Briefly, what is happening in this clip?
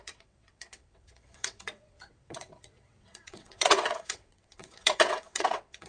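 A Hornady progressive reloading press is worked by hand to deprime brass cartridge cases with a Lee universal decapping die. Each stroke of the handle brings sharp metallic clicks and clinks.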